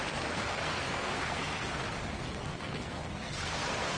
Tamsui River, New Taipei City - high tide
Sound tide, Small pier, Riparian is slowly rising tide, Air conditioning noise
Zoom H2n MS+XY
New Taipei City, Taiwan, 7 April 2016